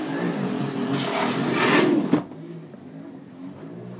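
A window being slid shut: a rushing, scraping slide lasting about two seconds, ending in a soft knock as it closes. After that the background noise from outside drops away suddenly.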